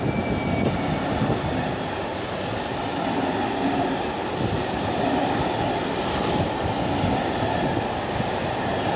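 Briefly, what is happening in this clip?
Passenger train of I11 coaches rolling past close by, a steady rumble of wheels on rail.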